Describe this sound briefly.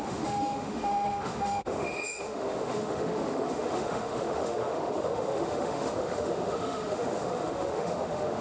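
Alishan Forest Railway train running on its narrow-gauge track, a steady rumble with the wheels clacking.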